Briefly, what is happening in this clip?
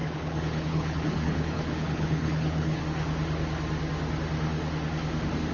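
Steady low machine hum with a faint even hiss, unchanging throughout.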